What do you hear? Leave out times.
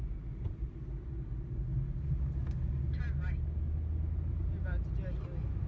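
Car engine and road noise heard from inside the cabin as a rental car is driven hard up a winding mountain road, the engine note rising and falling as the driver works the revs through the bends.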